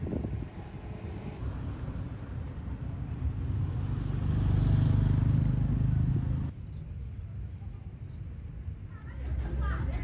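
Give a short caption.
Road traffic on a town street: cars driving past one at a time over a steady background of street noise.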